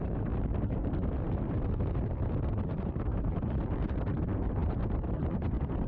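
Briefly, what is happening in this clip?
Steady low rumble of a moving vehicle's road noise, with wind on the camera's microphone.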